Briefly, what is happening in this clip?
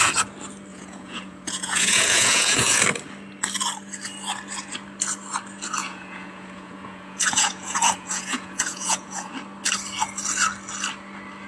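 A spoon scraping and breaking thick freezer frost, in four loud, gritty scrapes with small crackles of ice between them. A steady low hum runs underneath.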